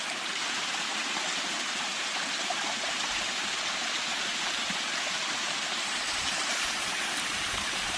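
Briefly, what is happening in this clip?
Small mountain stream cascading in thin falls down rock slabs into a shallow pool: a steady rushing splash of water.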